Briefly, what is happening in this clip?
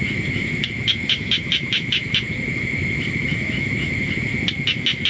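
Night-time chorus of insects and frogs: a steady high-pitched drone.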